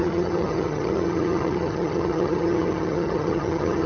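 Kawasaki 1100 STX DI jet ski's three-cylinder two-stroke direct-injection engine running steadily at idle on its first start after a stator replacement. The idle is a little high, which the owner puts down to the throttle setting.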